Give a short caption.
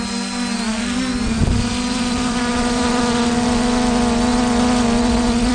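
3DR IRIS+ quadcopter's motors and propellers, heard from the drone's own camera, giving a steady buzzing hum that wavers slightly in pitch during an emergency landing after throttle control was lost.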